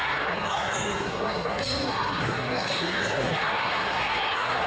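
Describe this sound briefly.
Basketball game in a gymnasium: a ball bouncing on the hardwood and sneakers squeaking in short high chirps, over spectators' voices echoing in the hall.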